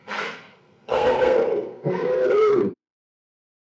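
A man yelling in pain as a wax strip is pulled from his leg: two loud, distorted yells, cutting off suddenly about three seconds in.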